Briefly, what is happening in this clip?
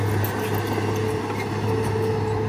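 Komatsu D31P crawler bulldozer's diesel engine running with a steady low drone as the machine moves on its steel tracks.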